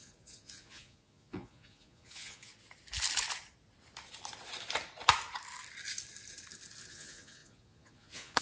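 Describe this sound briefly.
Hard plastic toy ducks being handled, lifted and set down: irregular clicks and knocks with rustling, scraping stretches between them.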